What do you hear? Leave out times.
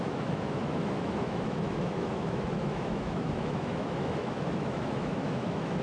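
Small waterfall: water falling and splashing in a steady, even rush with no breaks or changes.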